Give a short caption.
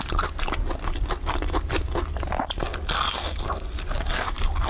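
Close-miked crunching and chewing of deep-fried breaded rolls: the crisp crust cracks as it is torn open and bitten, with dense small crackles throughout.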